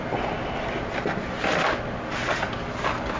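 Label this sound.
plastic packaging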